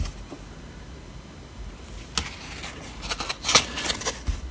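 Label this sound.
trading cards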